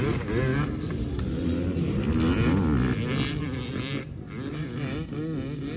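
Several off-road dirt bike engines revving hard as a row of bikes accelerates off a race start, their pitches overlapping and repeatedly rising and falling. The sound dips briefly about four seconds in as the bikes pull away.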